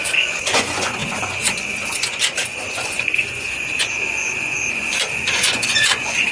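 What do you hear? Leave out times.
Frogs croaking at night.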